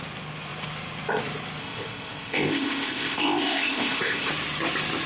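Onion and spice masala sizzling in oil in a metal pot while a metal spoon scrapes and clinks against the pot as it is stirred. There is a single tap about half a second in, and the sizzle and stirring get louder about halfway through.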